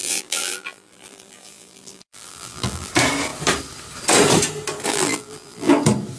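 Metal baking pan scraping and clattering on the wire rack of a countertop oven as it is pulled out, in several loud irregular knocks and scrapes from about two and a half seconds in. A couple of short clicks sound about half a second in.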